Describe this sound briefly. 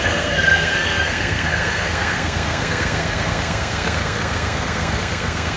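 Steady low hum of a running engine or motor.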